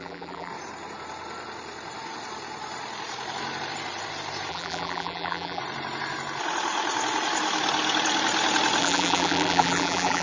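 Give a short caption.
Belarus 510 tractor's diesel engine running steadily while pulling a tine cultivator through a field.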